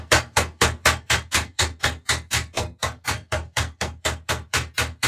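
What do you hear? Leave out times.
Hammer peening a rivet in the dory's wooden planking.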